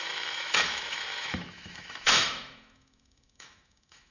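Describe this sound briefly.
A Lego Technic motor whirs as it winds the string of the tank gun's string-release trigger onto a spool.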